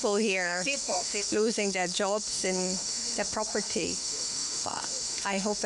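A steady, high-pitched chorus of cicadas runs under a woman's speech.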